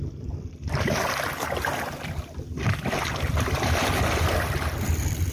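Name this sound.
fish splashing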